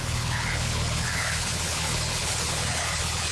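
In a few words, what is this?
frying oil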